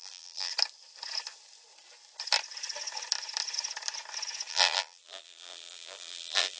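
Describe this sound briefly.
Cooking sounds: a pan of food sizzling, with scattered clicks and knocks of utensils and cookware.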